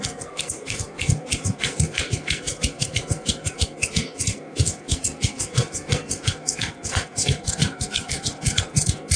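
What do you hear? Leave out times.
Hair cracking during an Indian head massage.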